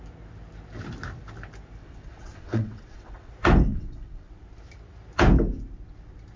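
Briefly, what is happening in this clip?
A heavy hammer striking metal: a few light knocks.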